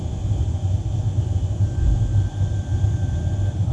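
A faint low hum with a thin steady whine in the middle that lasts about two seconds. This is typical of a Volkswagen Climatronic's flap servo motors driving the air flaps to their end stops during a flap adaptation.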